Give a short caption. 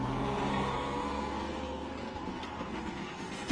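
Heavy trucks' diesel engines swelling and fading as they pull through the toll booths, over the steady running of nearby vehicles, with a few short sharp sounds in between.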